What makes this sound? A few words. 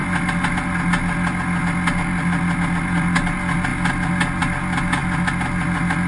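dune buggy engine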